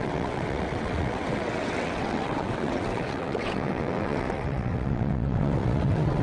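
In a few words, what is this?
surf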